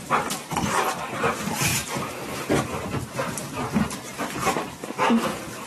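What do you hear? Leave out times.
Two German Shorthaired Pointers play-fighting, panting and scuffling in short, irregular bursts, with a few brief low vocal sounds.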